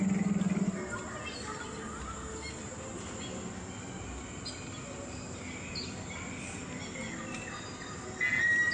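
A forest soundscape played through the installation's speakers: scattered bird chirps and calls over a steady background hush. A louder low hum cuts off about half a second in, and a brief high whistle comes near the end.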